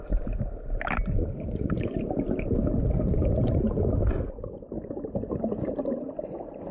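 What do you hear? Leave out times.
Water sloshing and gurgling close to the microphone, a churning, muffled sound with a few sharp knocks.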